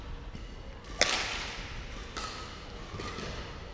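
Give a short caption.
Badminton rackets striking a shuttlecock during a rally.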